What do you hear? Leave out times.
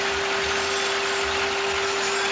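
Scania truck running at idle: a steady hum with one constant tone and irregular low rumbling.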